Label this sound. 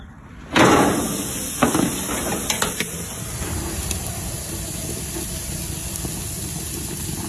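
steak sizzling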